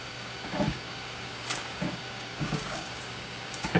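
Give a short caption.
Knife and wet Japanese sea bass being worked on a cutting board during filleting.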